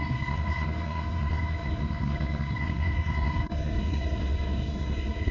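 Helicopter cabin noise: a loud, steady low rumble from the rotors and engine, with a high steady whine laid over it. One of the whining tones drops out about three and a half seconds in.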